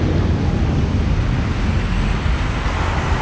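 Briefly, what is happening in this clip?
Honda MSX 125's single-cylinder engine running under way.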